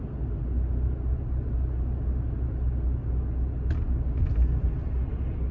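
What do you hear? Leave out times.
A car driving at low speed, heard from inside the cabin: a steady low rumble of engine and road noise.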